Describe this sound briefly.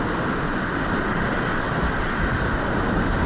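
Whitewater rapids rushing and splashing steadily around a kayak.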